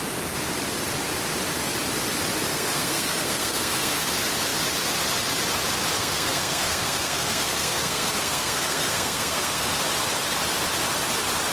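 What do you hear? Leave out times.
Waterfall, muddy and swollen with floodwater, pouring into a rock canyon.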